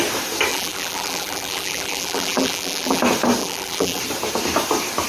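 Wooden spatula tapping and scraping against a glass baking dish while spreading a thick creamy sauce: a run of irregular clicks and taps, thickest from about two seconds in.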